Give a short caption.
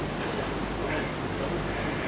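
Small brass model V-twin engine, fed through a hose, running slowly.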